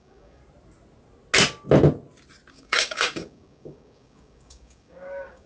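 Toy foam-dart air pistol's plastic mechanism clacking sharply as it is handled: two pairs of loud clacks, about one and a half seconds in and again about three seconds in, then a few faint clicks.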